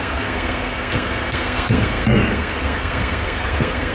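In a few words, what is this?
metal clink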